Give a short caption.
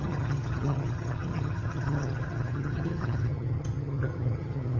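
A utensil clinking against a drinking glass repeatedly as a drink is mixed.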